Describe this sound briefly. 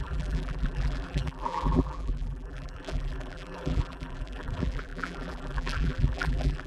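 Bicycle being ridden along a street, with wind buffeting the microphone and the bike rattling and knocking over the road surface.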